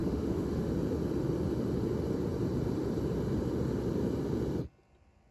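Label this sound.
furnace burner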